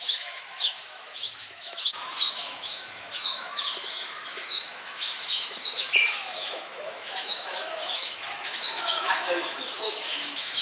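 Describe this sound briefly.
Outdoor birdsong.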